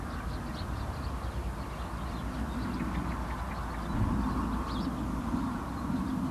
Maybe some sheep and bees
Tascam DR40, built-in mics
Newtownards, UK, 23 August 2017, ~09:00